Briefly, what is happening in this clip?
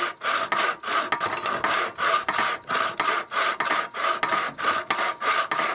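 Hand frame saw cutting through a wooden board in fast, even back-and-forth strokes, with a few short pauses.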